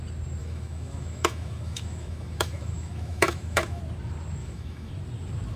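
Metal spoon clinking against a plate and a glass bowl as food is scooped up: five sharp clicks over about two and a half seconds, the last two close together.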